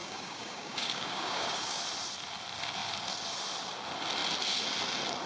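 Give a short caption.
Airflow rushing over an action camera's microphone on a hang glider in flight.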